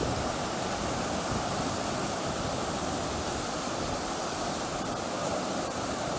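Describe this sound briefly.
Ocean surf washing over a rocky reef shore, a steady rushing noise, with some wind on the microphone.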